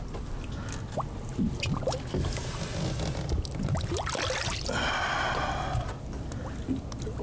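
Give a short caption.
Water splashing and pouring at the side of a small boat.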